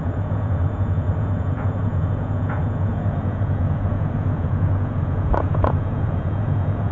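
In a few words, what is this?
washing machine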